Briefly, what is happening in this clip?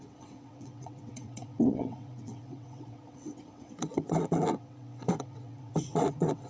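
Computer keyboard typing and mouse clicks: scattered keystrokes and clicks.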